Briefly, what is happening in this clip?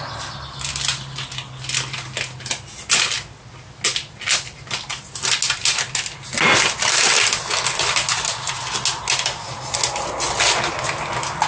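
Baking paper rustling and crinkling as it is cut and peeled off a freshly baked sponge sheet.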